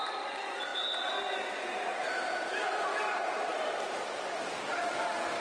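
Shouts and calls of water polo players and coaches ringing around a reverberant indoor pool hall, over a steady wash of splashing.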